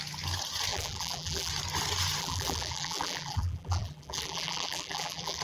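Bubble wrap and a thin plastic bag crinkling and rustling as they are handled and pulled off, with a short lull about two-thirds through.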